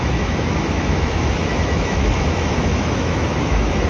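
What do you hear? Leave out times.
JR Hokkaido diesel express railcars idling at a station platform: a steady diesel rumble and hum.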